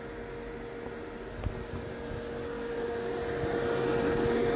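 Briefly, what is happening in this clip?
Hurco TM6 CNC turning center running under power: a steady machine and fan hum with a constant mid-pitched tone.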